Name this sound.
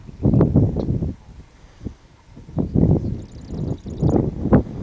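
wind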